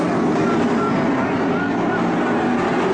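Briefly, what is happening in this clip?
A pack of late model stock cars' V8 engines running at race speed, loud and continuous. Many engine notes overlap, their pitch sweeping up and down again and again as the cars lift for the turns and power off them.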